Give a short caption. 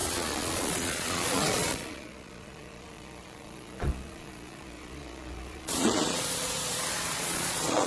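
Pressure-washer lance spraying water onto a car's body and wheel, a steady hiss.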